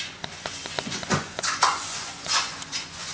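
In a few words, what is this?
bicycle wheel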